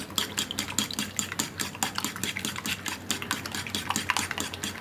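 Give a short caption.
Fork whisking raw eggs in a ceramic plate, the tines clinking against the plate in a quick, steady rhythm.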